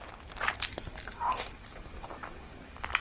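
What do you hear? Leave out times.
Close-miked eating: biting and chewing mouthfuls of chicken curry and rice eaten by hand, a steady run of irregular sharp wet clicks and crunches from the mouth.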